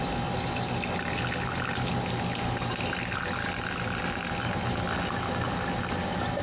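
Liquid pouring in a thin stream through a cheesecloth-lined plastic funnel into a glass quart mason jar: a faint, steady trickle.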